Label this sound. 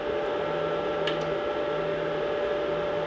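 plasma cutter fan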